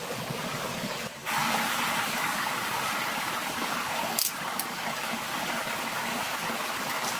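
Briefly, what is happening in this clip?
Steady rush and trickle of a small forest stream running over rocks.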